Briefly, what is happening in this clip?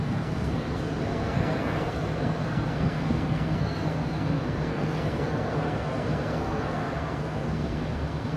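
Type 23 frigate's engines running as the warship passes close by under way: a steady low drone with a faint thin high whine above it.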